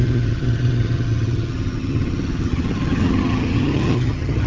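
Yamaha Ténéré 700's parallel-twin engine pulling away. It runs steadily, then revs up for about a second and a half and drops sharply at a gear change about four seconds in.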